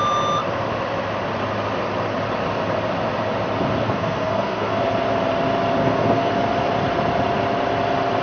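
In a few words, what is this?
backup alarm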